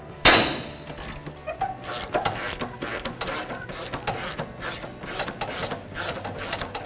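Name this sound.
ratchet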